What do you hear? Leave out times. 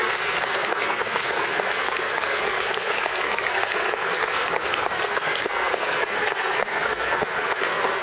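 Audience and choir applauding.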